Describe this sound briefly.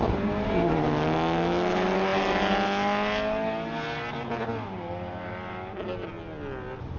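A car engine revving hard as the car accelerates away.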